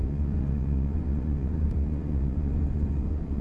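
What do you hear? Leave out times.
Cabin noise of an Airbus A320-family airliner rolling on the ground: a steady, loud rumble of jet engines and wheels on the pavement.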